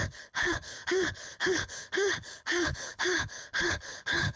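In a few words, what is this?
woman panting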